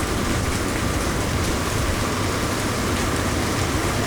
Maribor, Slovenija - Tomšičev drevored at night
A storm is on its way away from the city, still greeting with thunder and rain. Some night riders disturb the late night recording.
Maribor, Slovenia, 10 June